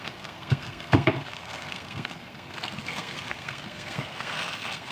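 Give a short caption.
Plastic courier pouch crinkling and rustling as it is handled, with a few sharp knocks.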